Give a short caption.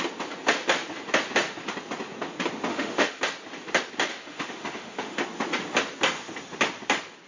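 New York City subway train of R68A cars arriving.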